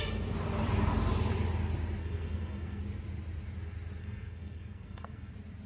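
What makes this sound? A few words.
vehicle horn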